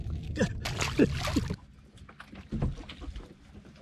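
Water splashing at the side of a boat as a small released blue catfish swims off, with a few brief words. The splashing stops abruptly less than halfway through, leaving quieter water sounds and a single low thump.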